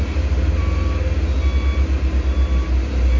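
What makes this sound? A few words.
dump truck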